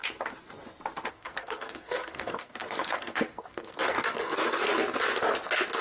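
Clear plastic blister tray crinkling and crackling as an action figure is pushed and pried out of it, feet first. The crackling grows louder and denser about two-thirds of the way through.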